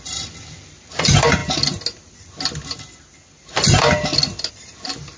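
Maytag Model 72 single-cylinder engine being turned over without firing: two loud metallic clanks with ringing, about two and a half seconds apart, and light ticking and clinking between them. The engine isn't catching because it isn't drawing fuel.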